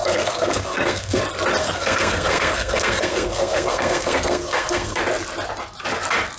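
Wooden stirrer scraping and knocking through thick cooked rice-and-lentil flour dough in an aluminium pot, in irregular strokes. The stirring dies down near the end, with one last louder knock.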